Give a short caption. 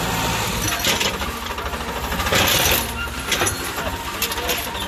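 Two diesel tractor engines, a Massey Ferguson 7250 DI and a Farmtrac, running hard under load.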